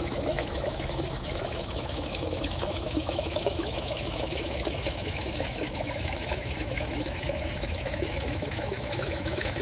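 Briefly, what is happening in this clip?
Water steadily trickling and splashing down a small artificial rock waterfall into a pond.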